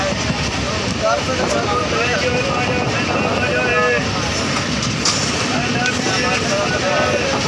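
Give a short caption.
Passenger train running, heard from an open coach door: a steady rumble of wheels on the track mixed with wind on the microphone, with voices chattering faintly underneath.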